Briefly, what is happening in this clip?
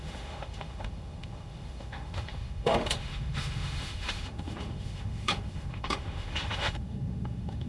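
Clicks and knocks of camp gear being handled, with metal pole sections fitted together.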